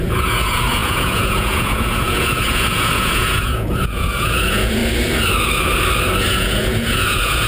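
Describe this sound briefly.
BMW E36 M3 drifting, heard from inside the cabin.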